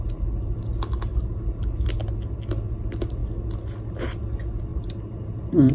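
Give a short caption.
Close-up eating sounds: snow crab leg shell crackling and clicking as the meat is picked out and chewed, a run of quick small cracks and mouth clicks.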